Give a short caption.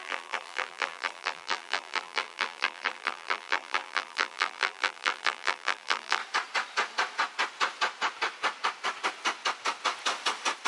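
LMS Black Five 4-6-0 steam locomotive No. 45305 working a train under steam, its two-cylinder exhaust beating in an even rhythm that grows steadily louder as it approaches.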